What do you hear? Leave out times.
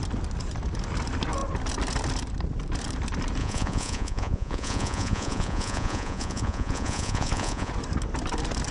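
Canyon Torque mountain bike descending a dirt flow trail: continuous tyre noise on dirt and loose stones with chain and frame rattle over the bumps, and heavy wind rumble on the helmet camera's microphone.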